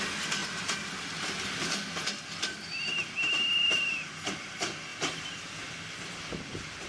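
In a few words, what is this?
train wheels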